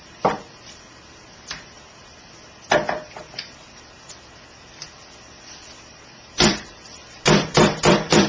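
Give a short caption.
Wooden meat mallet pounding raw chicken breasts through plastic wrap on a wooden cutting board, flattening them thinner. A few scattered blows come first.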